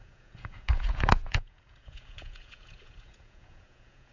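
Handling noise around a spinning fishing reel being worked by hand, close to the microphone: a loud, rough scuffing burst lasting a little under a second about a second in, then fainter rubbing and ticking.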